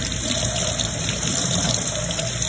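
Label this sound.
kitchen faucet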